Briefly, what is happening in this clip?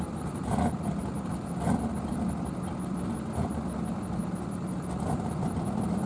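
Big-horsepower lifted Jeep's engine revving hard again and again, its pitch rising and falling in repeated sweeps.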